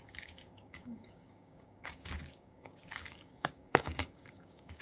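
Hands tossing spice-coated raw chicken pieces in a thin plastic tray: a few irregular wet squishes and crackles of the plastic.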